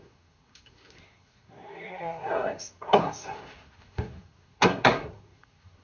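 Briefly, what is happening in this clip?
NutriBullet personal blender running steadily, blending fruit and water into a smoothie.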